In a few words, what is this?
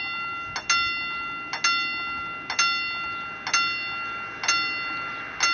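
level crossing bell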